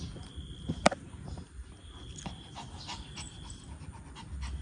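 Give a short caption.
A small dog panting.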